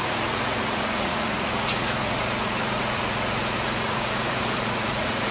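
Steady city street background noise: a low hum under an even hiss, with one short click about one and a half seconds in.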